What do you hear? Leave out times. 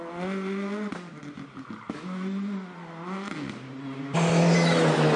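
Rally cars on a tarmac special stage, their engines revving hard and dropping in pitch through gear changes.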